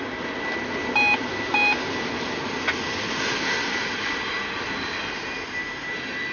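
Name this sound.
freight train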